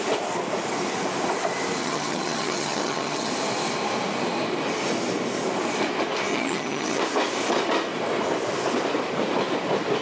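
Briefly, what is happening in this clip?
Odakyu 1000 series electric train heard from inside the passenger car while running: a steady rolling noise of wheels on rails.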